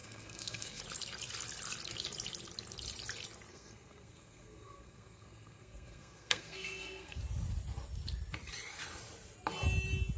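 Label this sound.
pouring water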